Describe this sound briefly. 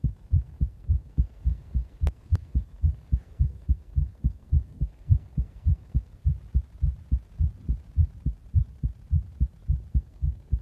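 Human heartbeat heard through a chest recording, a steady run of evenly spaced low thumps. It is the uploader's heart after drinking a Monster energy drink.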